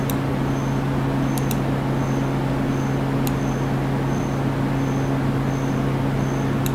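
A few faint computer-mouse clicks, scattered in pairs, over a steady low electrical hum.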